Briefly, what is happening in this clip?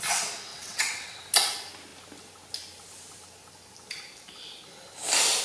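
Close-miked eating of juicy green orange: wet, crisp bites and mouth smacks at irregular intervals.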